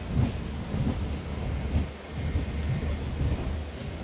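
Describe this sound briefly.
Express passenger train's coaches rolling past on the track.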